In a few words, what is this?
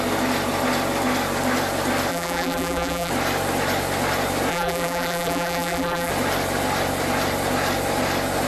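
model locomotive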